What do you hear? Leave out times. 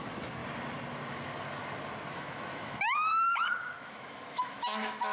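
Pierce fire truck running on an emergency response.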